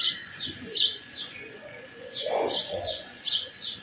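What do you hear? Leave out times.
Birds chirping.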